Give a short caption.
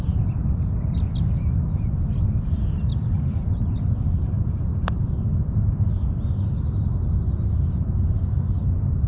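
Birds chirping over and over above a steady low rumble.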